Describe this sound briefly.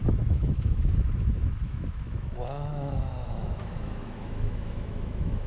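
Suzuki JB64 Jimny driving on a gravel forest road, a steady low rumble of engine and tyres heard inside the cabin.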